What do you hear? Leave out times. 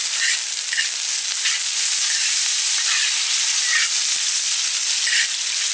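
Sliced onions frying in hot oil in a steel wok-shaped pan.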